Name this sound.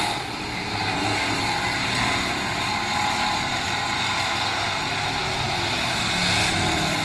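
race car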